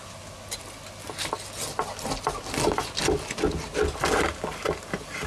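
Carving knife sawing through the crisp, charred crust of a roast pork rack on a wooden board, giving a run of irregular crackling crunches that thicken about a second in.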